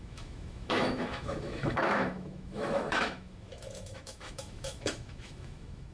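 Metal hand tools and small hardware being handled on a workbench: a few scrapes and clanks, the loudest about two seconds in, then a run of small light clicks.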